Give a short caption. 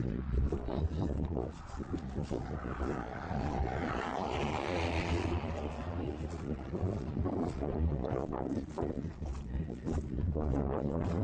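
Wind buffeting a phone microphone, with footsteps on dry grass. A car passes on the road.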